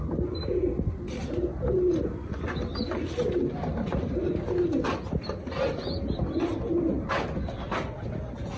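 Satinette pigeons cooing over and over in low, warbling calls, with scattered sharp clicks among them.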